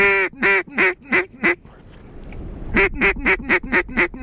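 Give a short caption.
Mallard duck call blown by a hunter: a long quack falling into a run of about six shorter quacks.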